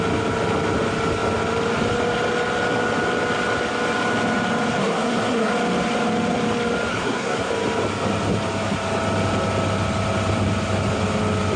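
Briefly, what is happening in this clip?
Motorboat engine running steadily at towing speed.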